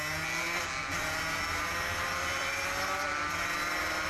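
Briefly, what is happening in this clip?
Two-stroke dirt bike engines revving up and down.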